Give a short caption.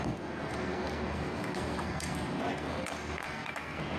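Table tennis ball clicking sharply off bats and table in quick rallies, heard over a constant murmur of voices in a large hall.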